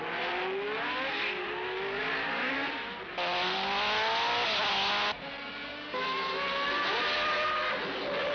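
Racing car engines at high revs, their pitch climbing and dropping back several times as the cars accelerate and shift. The sound is a laid-in track, not the original, and jumps abruptly in level about three and a half and five and a half seconds in, where it is spliced.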